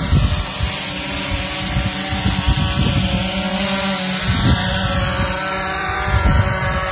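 DJI Phantom 3 Professional quadcopter's propellers and motors whining steadily as it hovers and descends to land, with gusts of wind buffeting the microphone.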